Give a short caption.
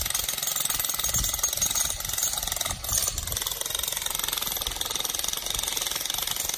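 Jackhammer hammering into rocky ground, running almost without pause.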